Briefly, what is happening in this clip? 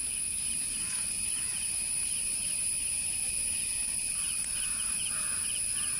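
Insect chorus: a steady, high-pitched shrill with a chirp that repeats at an even pace, over a low, steady rumble.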